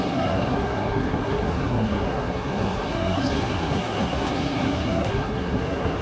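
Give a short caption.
Passenger coaches of a departing Czech Railways (ČD) EuroCity rolling past as the train gathers speed. The wheels click over rail joints and squeal faintly now and then, echoing under a glass station train shed.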